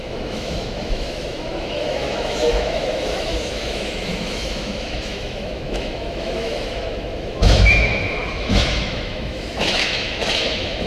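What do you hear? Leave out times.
Ice hockey play near the net.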